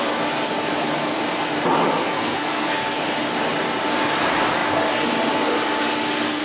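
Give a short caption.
ERMAK HAP 1270x35 CNC hydraulic press brake running: a steady mechanical hum and hiss, with a few short clunks spread through.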